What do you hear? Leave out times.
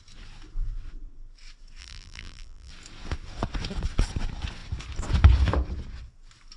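Handling noise: scattered clicks and rustling.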